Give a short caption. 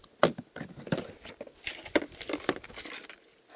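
Camping gas burner gear being handled, as a canister and burner head are swapped and fitted: a string of clicks, knocks and rustling.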